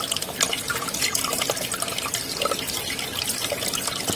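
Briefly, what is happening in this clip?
Shallow stream water trickling over rocks, with small drips and splashes as a hand moves about in the water among the stones.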